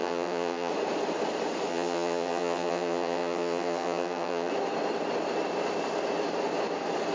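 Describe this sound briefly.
Victorian Railways R class steam locomotive 707 standing with steam up: a steady hiss with a constant hum running through it, and no exhaust beats, as the engine is not yet moving.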